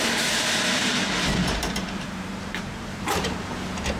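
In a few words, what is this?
trailer door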